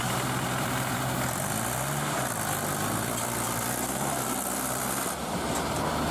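Mahindra 475 DI tractor's diesel engine running as the tractor drives forward, its note changing about one and a half seconds in and again near the end.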